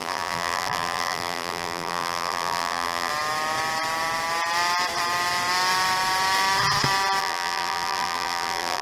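Motorcycle engine running while riding along a road. Its note dips, then climbs slowly with the throttle, and drops again near the end. There is a sharp knock about six and a half seconds in.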